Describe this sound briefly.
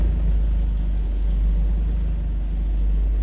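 Transbus Dart SLF single-decker's diesel engine heard from inside the saloon.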